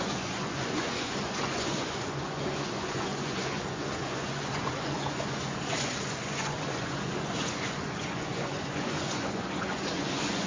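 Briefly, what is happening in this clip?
A motor engine running steadily at an even pitch, with wind buffeting the microphone.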